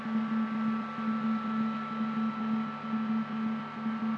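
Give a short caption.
Experimental film soundtrack: a loud, unchanging drone with a held low hum and a higher held whine over dense rough noise. The low hum flutters slightly.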